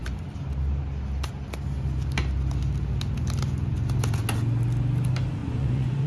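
A cardboard box of live fish being opened by hand: scattered clicks, scrapes and rustles of packaging, over a steady low hum.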